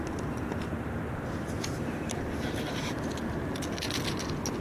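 Sharp clicks and light scratching from handling a fishing rod, reel and line: a couple of single clicks about two seconds in, and a quick cluster just after four seconds as the line and lure are grabbed by hand.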